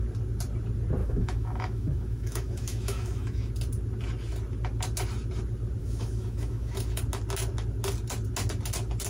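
Irregular small clicks and taps of the foam RC Tiger Moth's tail-wheel assembly and tail pieces being wiggled and pushed into place, over a steady low hum.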